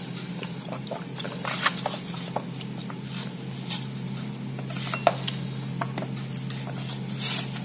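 Plastic drink pouch crinkling and rustling as it is handled, with scattered light clicks and taps over a steady low hum. In the second half the thick guava drink is squeezed out of the pouch into a glass.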